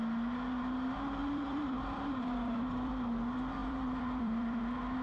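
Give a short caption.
Onboard sound of a 2WD autocross buggy's engine racing on dirt.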